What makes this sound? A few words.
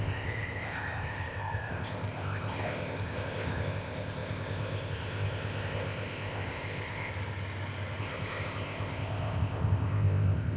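car engine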